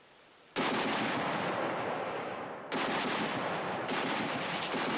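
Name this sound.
machine gun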